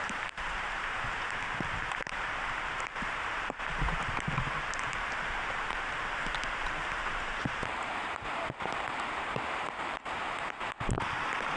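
Steady rain, an even hiss scattered with many sharp drop ticks close by, and one louder knock near the end.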